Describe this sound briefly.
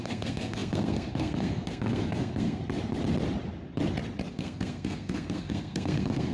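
A 300-shot Thunder King firework cake firing in quick succession.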